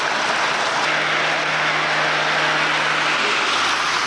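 Road traffic noise: a steady hiss of tyres and wind, with a low, even engine hum from about a second in until shortly before the end.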